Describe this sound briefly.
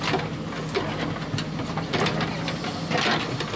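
JCB backhoe loader's diesel engine running steadily while the backhoe digs, with irregular knocks and clatter of the steel bucket scraping and striking stones in rocky soil.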